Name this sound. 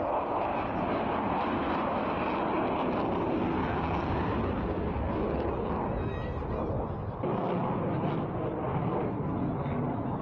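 jet engine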